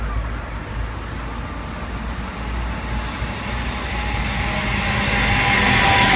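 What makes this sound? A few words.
train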